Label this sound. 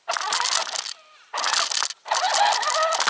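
RC truck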